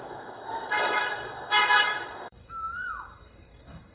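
Two short, steady toots of a vehicle horn about a second apart. Then, after an abrupt cut, a single bird call falls in pitch over a quiet outdoor background.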